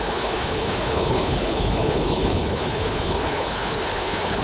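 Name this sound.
freight train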